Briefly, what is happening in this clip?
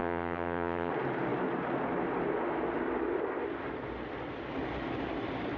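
Kärcher rollover car wash heard from inside the car: rotating wash brushes scrubbing over the body and water spraying on the windows, a loud steady noise.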